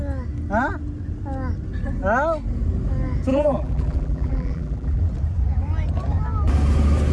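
Steady low rumble of a car's engine and road noise heard inside the cabin, with a few drawn-out vocal calls over it that rise and then fall in pitch. About six and a half seconds in, a brighter hiss comes in over the rumble.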